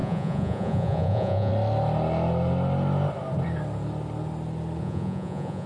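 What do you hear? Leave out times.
An engine running.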